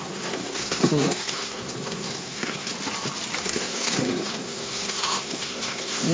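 Young puppies making a few faint, soft low grunts and whimpers, about three short calls.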